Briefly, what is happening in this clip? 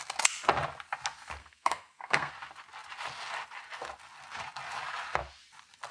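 Kitchen scissors cutting through a baked pizza's crisp crust and toppings: irregular crunching and crackling snips, with a few short pauses between cuts.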